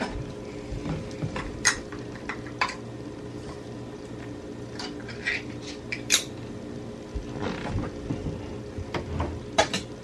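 Kitchen clatter: a handful of sharp clinks and knocks over a steady low hum. The loudest come about one and a half seconds in, near the middle and near the end.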